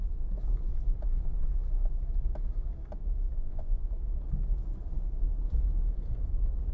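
Car driving along a road: a steady low rumble of engine and tyres, with a few faint light ticks.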